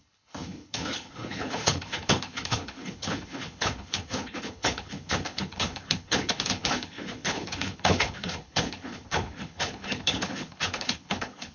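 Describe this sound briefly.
Hand plane taking shavings off an oak knee clamped in a vise, stroke after stroke with the grain.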